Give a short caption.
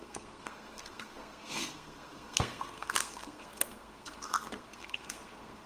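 Boiled crawfish being peeled and eaten: irregular sharp cracks and snaps of shells breaking by hand, mixed with chewing.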